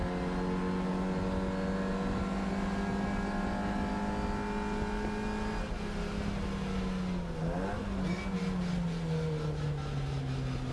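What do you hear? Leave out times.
Racing car's engine heard from inside the cockpit, running hard at full throttle.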